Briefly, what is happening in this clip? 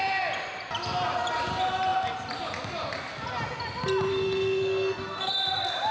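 Basketball game sounds in a gym: sneakers squeaking on the hardwood court and the ball bouncing.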